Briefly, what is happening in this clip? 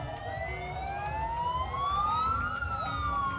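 Several vehicle sirens wailing at once, in slow overlapping rises and falls, over the low running of passing vehicle engines; a fire-team van with a flashing red light is among the vehicles.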